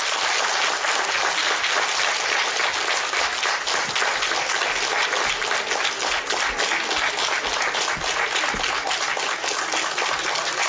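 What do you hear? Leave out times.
Audience applauding steadily, many hands clapping at once with no break.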